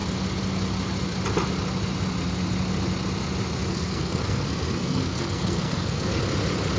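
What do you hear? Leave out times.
Diesel engines of a Cat excavator and a dump truck running steadily while the excavator loads earth into the truck.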